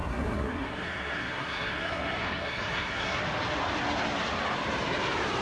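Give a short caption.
Jet engines of a McDonnell Douglas MD-80-series airliner running at takeoff power as it climbs out and passes overhead: a steady roar with a whooshing sweep that rises and falls in pitch as it goes by.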